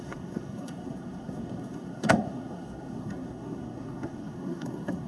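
Steady low hum in front of an open upright freezer, with faint scattered clicks and one sharp knock about two and a half seconds in.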